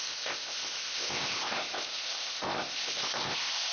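Onions and mushrooms sizzling steadily in hot oil in a wok, with louder flare-ups of sizzle and scraping as crumbled tofu is tipped in and stirred, the loudest a little past halfway.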